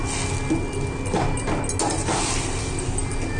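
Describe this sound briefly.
Metal spatula stirring and scraping a garlic tempering in a steel pan.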